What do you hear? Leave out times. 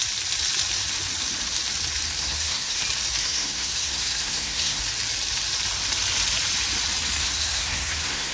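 Sausages and burgers sizzling on a gas barbecue grill: a steady hiss of frying fat.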